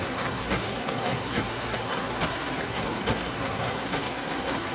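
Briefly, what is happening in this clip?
Photocopier running with a dense, rapid mechanical clatter over a steady hum.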